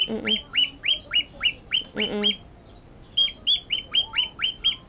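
Cockatiel screaming for attention in a fast run of short, shrill calls, about three a second, each dropping in pitch; it breaks off for a moment about two and a half seconds in, then starts again.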